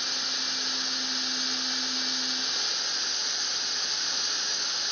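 Steady hiss of the dental milling machine's air injector blowing on the wax, with the micromotor spinning a 1 mm wax bur at about 3000 rpm as it mills a groove in a wax crown. A faint low hum stops about halfway.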